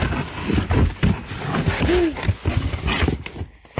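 Cardboard box and packing paper being handled and rustled as the box is unpacked, with irregular knocks and a few low thumps; a brief murmur from a voice about two seconds in.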